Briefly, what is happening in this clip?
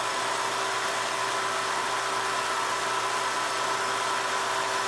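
Toolpost grinder running at speed inside the jaws of a spinning three-jaw lathe chuck, taking a very light grinding pass on the jaws, about a ten-thousandth of an inch, to true the chuck's runout. A steady mechanical run with a constant whine.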